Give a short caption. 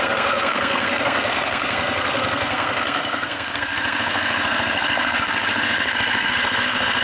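Single-cylinder diesel engine of a Quick G1000 two-wheel hand tractor running steadily under load as it pulls a plow through wet paddy soil.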